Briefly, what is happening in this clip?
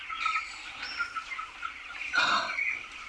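A flock of young broiler chicks peeping and chirping steadily in a crowded poultry shed.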